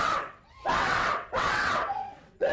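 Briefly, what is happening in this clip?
Loud human yelling.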